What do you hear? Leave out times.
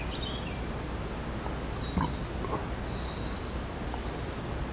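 Bees buzzing in a garden while small birds chirp and twitter in short, high calls on and off.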